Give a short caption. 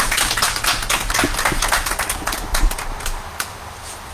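Applause from a small group of people.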